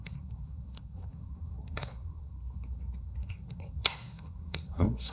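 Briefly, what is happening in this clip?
Eric Fuller's wooden Lock Box puzzle being pressed and slid by hand.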